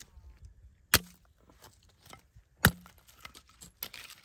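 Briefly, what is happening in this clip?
Chunks of dry wood set down and knocked against each other on stony ground while a small fire is stacked.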